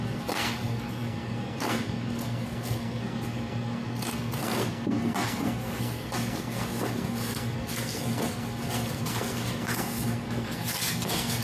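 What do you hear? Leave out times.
A cardboard shipping box being cut open and unpacked by hand: scattered sharp knocks, scrapes and rustles of tape, flaps and packing.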